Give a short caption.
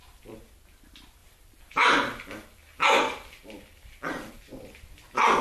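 Corgi puppy barking.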